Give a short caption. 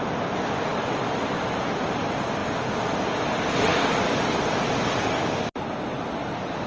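Ocean surf breaking and washing in a steady rush, with four brief silent gaps.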